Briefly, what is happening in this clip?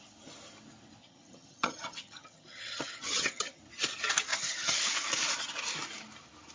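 A cardboard shipping box being cut and opened by hand.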